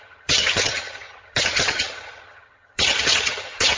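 Four shots from a Rossi RS22 semi-automatic .22 LR rifle firing 40-grain Remington Thunderbolt round-nose ammunition, about a second apart, each trailing off in an echo. The action cycles every round without a malfunction.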